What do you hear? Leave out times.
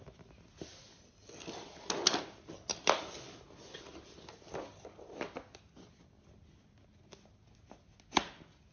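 Wooden rocket guide sticks and their plastic sleeves being handled and set down on a hard floor: several sharp clacks, with rustling and scraping in between.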